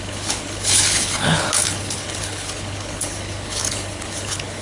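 Paper and thin cardstock die-cuts handled and shuffled on a table: faint rustling with a few light clicks and taps, the sharpest about one and a half seconds in.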